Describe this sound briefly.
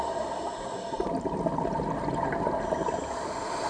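Scuba diver breathing through a regulator underwater.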